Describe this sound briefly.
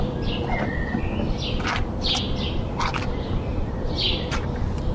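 Several birds chirping and calling: many short, sharp chirps and whistles.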